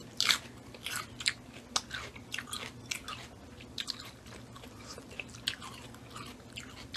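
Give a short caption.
Two people chewing mouthfuls of Caesar salad, romaine lettuce and croutons: quiet, irregular crisp crunches, with a faint steady low hum underneath.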